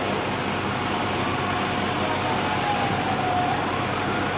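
An emergency vehicle siren wailing, its pitch sliding slowly down and then rising again near the end, heard over a loud, steady rushing noise.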